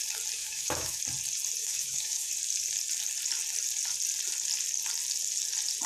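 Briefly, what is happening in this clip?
Chopped garlic sizzling in hot oil in a wok, a steady hiss, with a couple of single light knocks.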